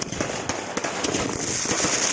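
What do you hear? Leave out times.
Fireworks display: a dense, continuous barrage of aerial shell bursts and crackling, with a few sudden brief breaks.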